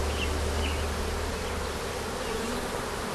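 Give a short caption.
A cluster of honey bees from a swarm buzzing with a steady hum as a bare hand moves among them.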